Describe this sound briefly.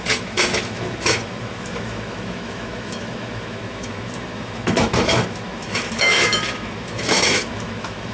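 Spaghetti and clams simmering in broth in a metal frying pan, a steady faint bubbling, with kitchen tongs clacking against the pan as the pasta is stirred. The knocks come now and then, with a quick run of louder ones late on.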